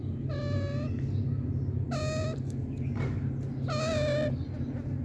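Alexandrine parakeet giving three separate drawn-out, meow-like calls, each about half a second long, the last one slightly wavering.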